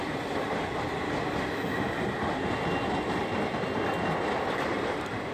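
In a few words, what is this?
train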